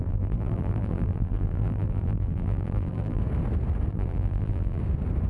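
Wind noise from the airflow of a paraglider in flight buffeting the camera microphone: a loud, steady low rumble with no break.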